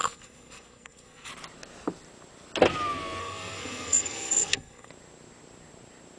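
A car's electric power window motor running for about two seconds, a steady whine whose pitch slowly falls, with a couple of sharp knocks near the end before it cuts off suddenly. Before it, a few faint scattered clicks.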